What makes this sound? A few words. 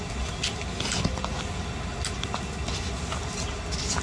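clicks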